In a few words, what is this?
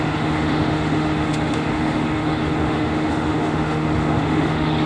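engine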